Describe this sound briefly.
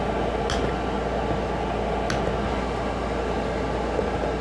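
Side cutters snipping through the plastic cross braces of an RC truck chassis.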